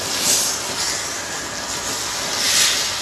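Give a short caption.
Wooden spoon stirring thick, boiling pineapple jam in a stainless steel pot: a faint hiss from the bubbling fruit.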